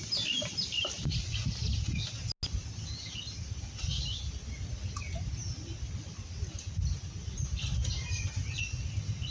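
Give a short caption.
Small birds chirping and calling irregularly over a low, steady background rumble, faint overall.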